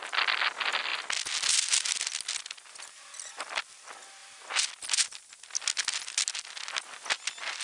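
A steel slide-bolt latch on a trailer door clacking as it is worked, with an irregular run of clicks, knocks and rustling from gear being handled.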